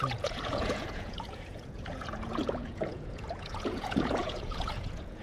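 Water lapping and sloshing against the side of the boat, irregular and moderate in level.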